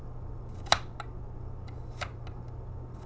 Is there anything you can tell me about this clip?
Sound effects > Objects / House appliances
A vacuum cleaner clicking and sliding from low carpet to plush carpet.